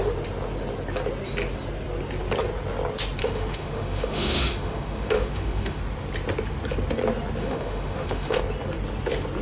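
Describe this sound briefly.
Scattered light clicks and taps of a kitten at play: claws on a tile floor and paws batting the plastic tracks of a tiered ball-track cat toy.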